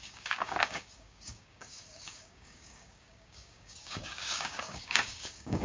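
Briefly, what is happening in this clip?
Stiff, glued pages of a thick handmade collage art journal being turned and handled, giving quiet, irregular paper rustles and flaps.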